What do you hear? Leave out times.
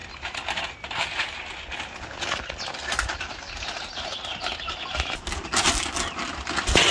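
Baking paper and aluminium foil rustling and crinkling as they are folded by hand around a raw cow's head.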